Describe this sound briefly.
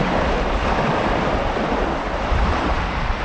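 Small Baltic Sea waves washing onto a sandy beach, with wind buffeting the microphone.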